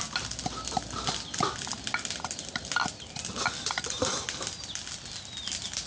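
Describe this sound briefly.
Kitchen utensils clinking and scraping against cookware while food is stirred: a run of irregular taps and clicks, some with a short metallic ring.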